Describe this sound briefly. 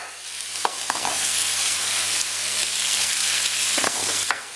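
Potato pieces and vegetables sizzling in oil in a frying pan.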